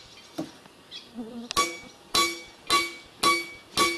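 Hammer blows on a swing's top crossbar, driving it along into place a few centimetres at a time: a steady series of sharp strikes, about two a second, starting a little under two seconds in, each leaving a short metallic ring.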